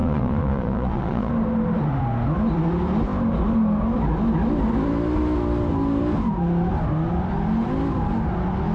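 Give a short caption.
Drift-built BMW E36 with a turbocharged Volvo engine swap, heard from inside the cabin, its engine note rising and falling over and over as the throttle is worked through the slides. Tyres squeal throughout.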